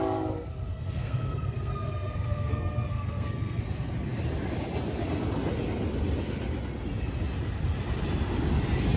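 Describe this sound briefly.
Horn of an approaching Florida East Coast Railway freight train, led by GE ES44C4 diesel locomotives: four blasts, the last the longest and loudest, over the steady low rumble of the locomotives.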